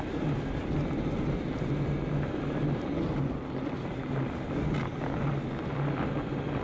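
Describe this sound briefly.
Fat-tire e-bike riding on snow on studded 45North tires, with wind buffeting the microphone over a steady low hum from the bike.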